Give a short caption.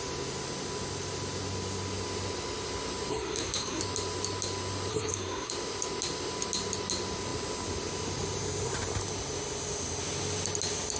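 Piezo disc driven by an ultrasonic driver, giving a loud, very high-pitched whine that cuts out and comes back again and again as its drive is pulsed off and on, sometimes in quick runs of short blips.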